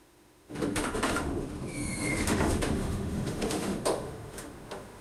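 Elevator doors of a National hydraulic elevator sliding open with a rumble and clatter, starting about half a second in. Shortly after they start moving, the arrival bell rings once with a short bright ding, a bicycle-bell-like bell.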